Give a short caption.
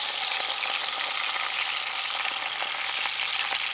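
Prime rib roast searing in a cast-iron camp Dutch oven, fat sizzling and crackling steadily. A couple of faint knocks come as the roast is turned with metal tongs.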